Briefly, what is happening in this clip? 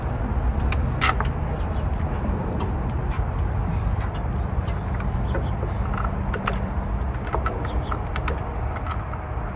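A few sharp clicks and clinks of parts and hardware being handled in a car's engine bay, spread out over the stretch, over a steady low outdoor rumble.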